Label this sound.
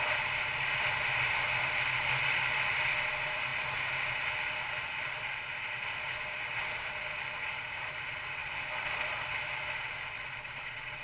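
car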